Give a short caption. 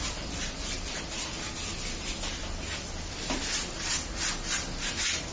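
A paintbrush and hand working primer into cotton fabric stretched on a frame: soft, irregular brushing and rubbing strokes, over a low steady hum.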